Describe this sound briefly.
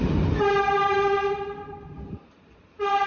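New York City subway train running through a tunnel with a loud low rumble.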